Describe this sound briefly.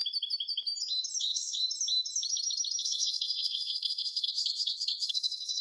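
European goldfinch singing.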